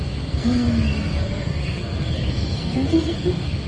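Outdoor garden ambience of insects and birds chirping faintly over a steady low rumble.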